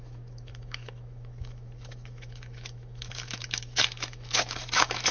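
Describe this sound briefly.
Foil wrapper of a Fleer Ultra basketball card pack being torn open by hand.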